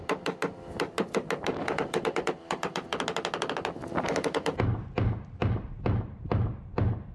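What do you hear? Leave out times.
Hammering on a wooden post.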